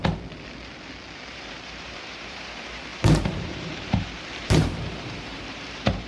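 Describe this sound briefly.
Aerial fireworks shells bursting overhead with sharp, loud bangs, a steady hiss between them.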